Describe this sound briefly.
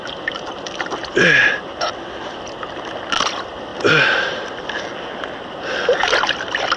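River water splashing and sloshing around a wading spearfisher in a wetsuit as he handles a speared pike at the surface, with several sharp splashes.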